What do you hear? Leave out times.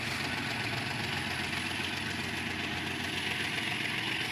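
Two GE B23-7 diesel-electric locomotives running steadily under load as they pull a freight train past.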